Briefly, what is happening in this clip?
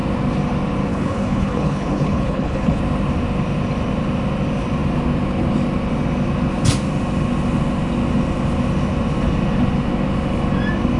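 Electric commuter train heard from inside the carriage: a steady running hum and rumble.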